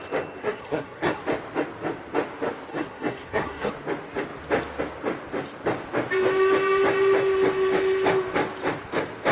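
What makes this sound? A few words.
steam locomotive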